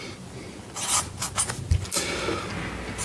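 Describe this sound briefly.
Sharpie marker writing on notepad paper: faint, short, intermittent scratchy strokes as letters are drawn.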